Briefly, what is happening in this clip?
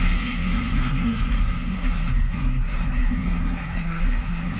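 Toyota Celica GT's 1.8-litre four-cylinder engine revving up and down through an autocross run, its pitch repeatedly rising under acceleration and falling off.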